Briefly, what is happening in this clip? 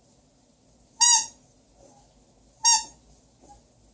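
Squeaky gnome toy squeezed, giving four short high squeaks.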